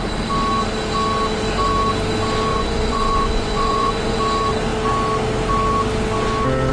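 A reversing alarm beeping steadily, one high tone about one and a half times a second, over a steady low engine rumble. Near the end a deeper hum joins in.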